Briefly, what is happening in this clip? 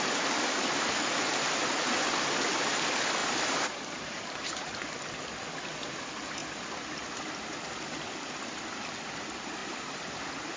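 Running water of a stream, a steady rushing sound.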